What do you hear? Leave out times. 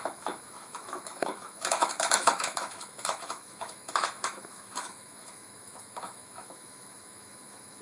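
Cardigan Welsh Corgi puppy pawing and mouthing a plastic ball-track cat toy: irregular bursts of clattering, clicking and scraping.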